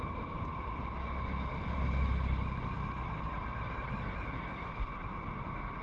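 Steady, loud rushing of heavy rain and floodwater, with a low rumble that swells briefly about two seconds in.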